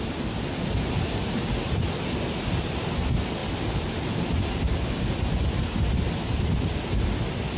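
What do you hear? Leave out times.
Steady rushing of a flooded, swollen river, with wind buffeting the microphone in frequent irregular low rumbles.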